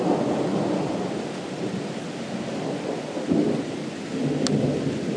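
Distant thunder rolling in a continuous low rumble that swells again about three and a half seconds in, with one sharp tick about four and a half seconds in.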